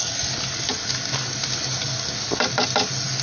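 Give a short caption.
Hot oil sizzling steadily in a pan.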